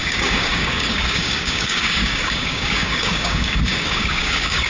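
Kayak paddle strokes splashing in calm sea water, a few separate dips over a low wash of sloshing water.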